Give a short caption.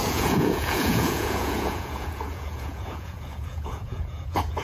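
Two Labrador retrievers splashing into a pond, a burst of churning water that dies down to quieter lapping as they swim off.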